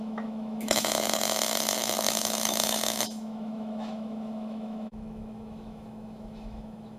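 MIG welding arc running in one short stitch-weld burst of about two and a half seconds, starting about half a second in, as a steel door-stop strip is tacked on. A steady low hum runs underneath.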